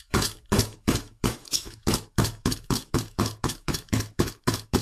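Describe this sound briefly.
Utility knife blade being stabbed repeatedly into a cardboard box.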